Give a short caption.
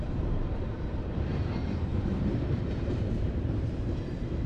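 Double-stack intermodal train's well cars rolling past close by.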